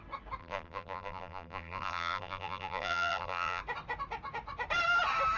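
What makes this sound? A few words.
chicken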